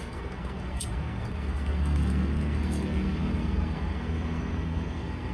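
A low rumble that swells about two seconds in, with a few sharp clinks from a chunky chain bag strap being handled.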